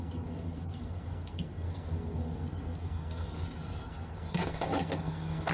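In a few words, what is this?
hand tools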